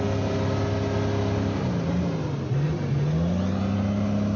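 Toyota Land Cruiser 80 series engine revving hard under load as the four-wheel drive pushes through deep mud. The revs sag about two seconds in, climb back up a second later, then hold steady.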